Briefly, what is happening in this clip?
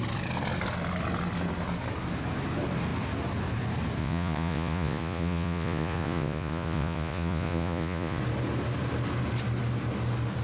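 Turbocharged 2004 Dodge Ram SRT-10's V10 engine idling steadily through its twin exhaust tips.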